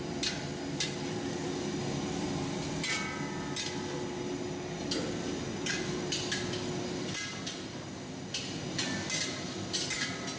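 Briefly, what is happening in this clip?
Long steel ladles clanking and scraping against steel kadhais as onions are stirred and fried, in quick irregular knocks, some ringing briefly. Underneath runs a steady kitchen hum.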